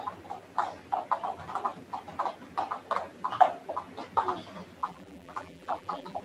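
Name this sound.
jump rope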